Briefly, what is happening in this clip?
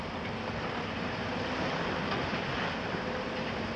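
Diesel engine of a Volvo EC300 crawler excavator running steadily as it swings and scoops brick rubble, over a constant hiss of site noise. A few light knocks from the rubble come through.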